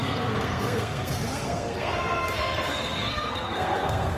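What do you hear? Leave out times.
Basketball being dribbled on a hardwood gym floor during a game, the bounces ringing out in a large gym over the voices of players and spectators calling out.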